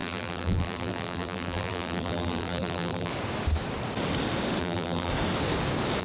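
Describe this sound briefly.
Loud, steady rush of whitewater as the kayak runs through a rapid, heard from the boat itself, with a few short low thumps.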